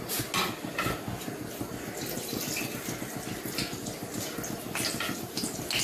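Hot oil sizzling and crackling faintly in a kadai, with scattered sharp pops. Near the end, dry red chillies dropped into the oil for the tempering set off a short cluster of pops.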